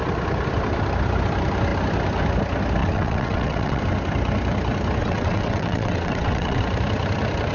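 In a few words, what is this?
diesel engine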